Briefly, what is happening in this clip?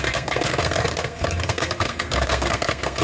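Popcorn popping in a hanging steel kettle popper on a vendor's cart: a dense, rapid crackle of kernels bursting as the full kettle overflows. A low steady rumble runs underneath.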